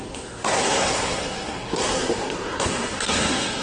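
Badminton rackets striking a shuttlecock, four sharp hits over about three seconds, each echoing in a large hall; the first is the loudest.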